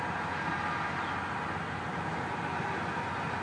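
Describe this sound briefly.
Steady low hum mixed with a constant hiss, slowly getting a little louder, with no distinct events.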